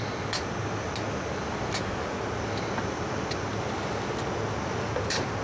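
Steady hum of kitchen ventilation with a handful of short sharp clicks, the loudest about half a second in and near the end, as the rim of a stainless steel pan knocks against a plastic measuring pitcher while batter is poured from it.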